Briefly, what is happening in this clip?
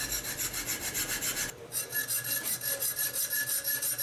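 Needle file rasping across the spine of a 5160 spring-steel knife blade in quick, even back-and-forth strokes.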